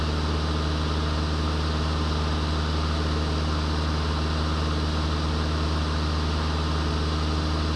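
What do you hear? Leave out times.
Van's RV-6A light aircraft's piston engine and propeller droning steadily in cruise flight, heard from inside the cockpit.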